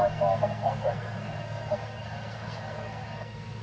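A voice coming through a radio receiver, thin and narrow-band, ending about a second in. Radio hiss follows in the same narrow band and cuts off suddenly about three and a half seconds in. A steady low hum runs underneath.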